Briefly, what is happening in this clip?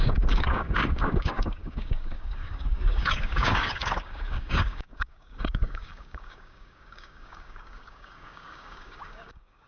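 Seawater splashing and sloshing against a surfboard right at a board-mounted camera, in uneven slaps and rushes.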